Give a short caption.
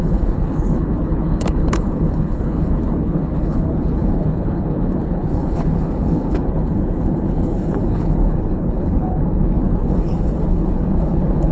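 Steady road noise heard from inside a car cruising on a motorway: a continuous low rumble of tyres and engine, with a few brief faint clicks.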